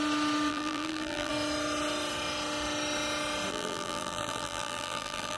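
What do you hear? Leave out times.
Hydraulic vertical clothes baler's pump motor running with a steady hum.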